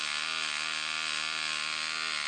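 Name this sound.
model aircraft engine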